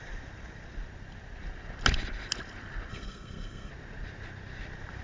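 Steady wash of wind and shallow water lapping around a wading angler. Two short sharp sounds come about two seconds in, the second lighter, half a second after the first.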